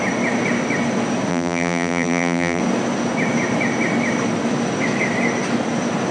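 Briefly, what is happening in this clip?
Northern mockingbird singing at night.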